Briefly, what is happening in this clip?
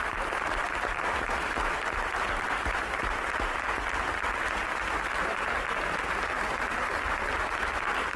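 Audience applauding.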